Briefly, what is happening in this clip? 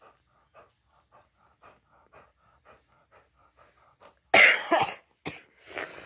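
A person coughing.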